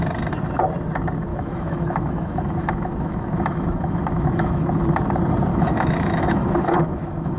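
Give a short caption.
Street traffic and road noise picked up by a bicycle-mounted camera while riding.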